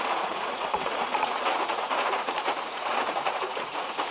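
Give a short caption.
Heavy rain drumming on a Volkswagen Beetle's metal roof, heard from inside the car: a dense, steady patter with individual drops ticking sharply through it.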